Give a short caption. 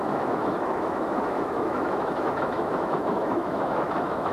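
A steady, even rushing rumble that holds at the same level without a break.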